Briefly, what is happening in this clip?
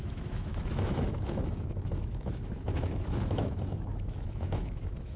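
Wind noise on the microphone over a steady low rumble, with many small knocks and rattles throughout.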